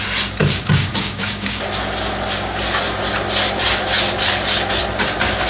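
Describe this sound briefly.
Paintbrush scrubbing chalk paint onto the wood of a buffet in quick repeated scratchy strokes.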